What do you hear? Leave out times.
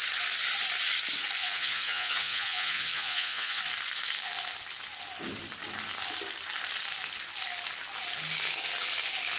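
Curry leaves and green chillies sizzling in hot oil with mustard seeds and urad dal in a kadai, the tempering stage of a chutney.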